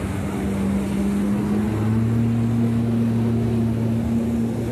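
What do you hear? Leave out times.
A personal watercraft's engine runs at high revs to drive a flyboard, with the rush of the water jets spraying underneath.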